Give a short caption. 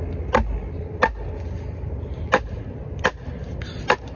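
Kobalt 14-inch camp axe splitting a stick lengthwise on a chopping stump, the axe with the stick on its bit knocked down against the wood again and again.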